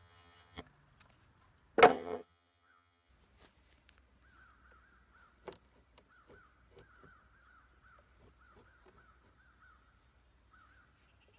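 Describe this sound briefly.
Hammer driving nails into a wooden frame of reclaimed lumber.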